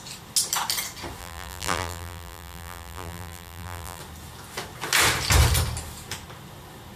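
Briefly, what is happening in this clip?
A TRAK children's folding wheelchair being unfolded: a handful of sharp clicks and clunks from the metal frame and backrest as they are opened out and locked.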